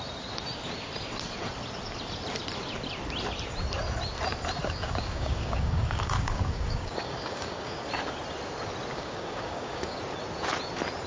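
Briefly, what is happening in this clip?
Kitchen knife cutting bell peppers and a tomato over a small wooden dish, with a few sharp knocks of the blade against the wood.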